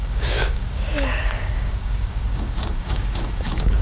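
A rabbit crunching on a celery stalk, a few crisp bites at uneven intervals, over a steady high drone of crickets. A dull thump comes just before the end.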